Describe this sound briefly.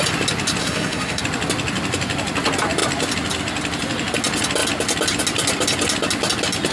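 Handling of a wooden idiyappam press and its dough bowl.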